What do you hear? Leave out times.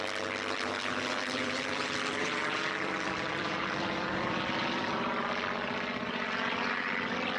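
Walter Minor six-cylinder inverted inline engine and propeller of a Zlin Z-326 Trener Master in a flyby.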